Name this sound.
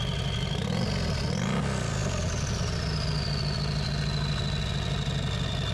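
motorcycle engine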